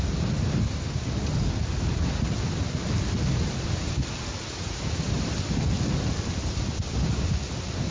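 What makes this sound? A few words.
wind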